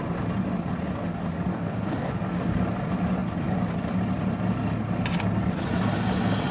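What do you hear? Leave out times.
The Il Tempo Gigante racing car's engine idling with a steady, even hum.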